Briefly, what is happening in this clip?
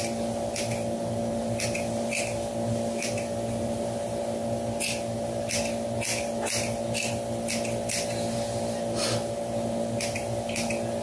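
Scissors snipping a small dog's face and ear fur: about twenty faint, sharp snips at irregular spacing, over a steady low hum.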